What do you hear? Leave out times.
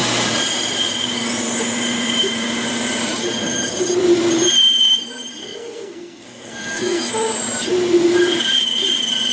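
Bandsaw cutting through a thick wooden block, the blade running with shifting squealing tones as it cuts.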